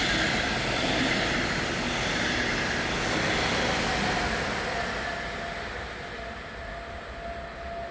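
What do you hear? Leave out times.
DB Class 146.2 electric locomotive hauling double-deck coaches past the platform.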